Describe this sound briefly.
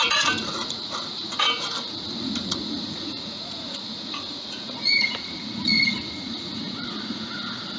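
Aluminium backpacking cook pot and its wire handle clattering and clinking as the pot is set onto a canister gas stove.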